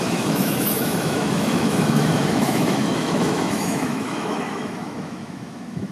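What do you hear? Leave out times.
Florida East Coast Railway freight train of double-stack container cars rolling past close by: a steady rumble of wheels on rail with brief high-pitched squeals.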